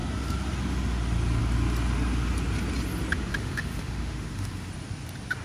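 A low steady rumble that fades out about halfway through, with a few short, faint high chirps in the second half.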